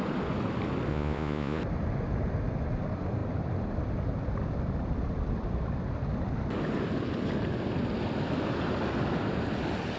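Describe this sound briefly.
Sea surf and wind blowing on the microphone.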